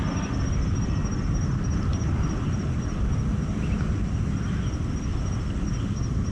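Wind buffeting the microphone: an uneven low rush that comes and goes, with a faint steady high-pitched whine behind it.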